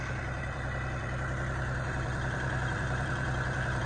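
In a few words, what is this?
tractor engine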